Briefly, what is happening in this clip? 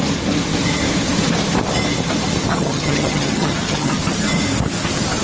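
Cab interior of a GE U30C diesel locomotive under way: the steady low rumble of the V16 diesel and running gear, with the wheels clicking irregularly over rail joints.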